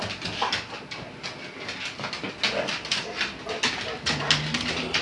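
Pet dogs moving about, with a run of irregular sharp clicks and scuffles and a brief low dog whine about four seconds in.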